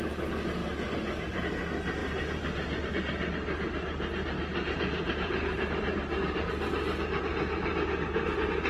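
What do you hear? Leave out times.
Steam train running along the line.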